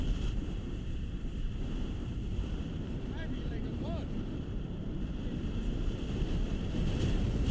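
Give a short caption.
Wind buffeting an action camera's microphone in paragliding flight.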